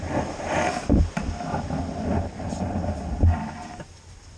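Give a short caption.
Long-handled beach sand scoop digging in wet sand.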